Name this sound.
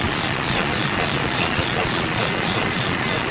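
pencil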